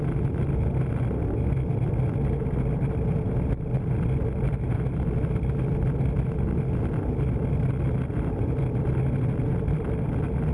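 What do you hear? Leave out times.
3DM urethane skateboard wheels rolling fast over coarse asphalt, a loud steady roar picked up close by a camera mounted on the board beside the truck.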